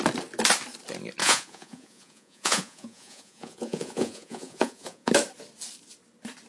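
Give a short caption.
Hands rummaging in a cardboard box, rustling and scraping card and paper packaging, with irregular crinkles and light knocks as a card sleeve is pulled out.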